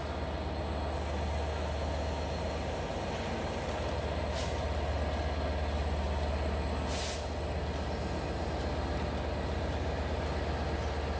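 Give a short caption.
Diesel multiple-unit trains running at the platform.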